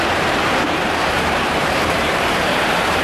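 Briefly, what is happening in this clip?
Turbocharged diesel engine of a McCormick MTX200-based super stock pulling tractor running steadily at low revs, in a large echoing hall with a steady wash of background noise.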